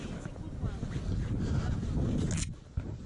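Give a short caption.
Wind buffeting the microphone while clothes are handled: fleece and jacket fabric rustling.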